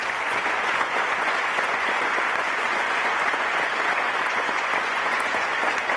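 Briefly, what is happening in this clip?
Audience applause, many people clapping steadily; it breaks out suddenly and holds at an even level.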